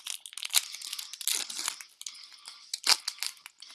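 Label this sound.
plastic wrapper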